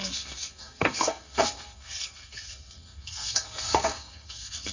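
Knife blade scraping and cutting the skin off a root tuber: a series of short, rasping strokes, the sharpest just after a second in and again near four seconds.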